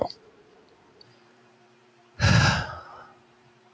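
A man's single heavy, exasperated sigh with some voice in it, about two and a half seconds in, trailing off.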